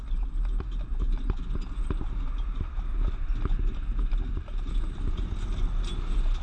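Horse's hooves clip-clopping on the road as it pulls the tour wagon, a quick run of sharp hoof strikes over a steady low rumble from the moving wagon.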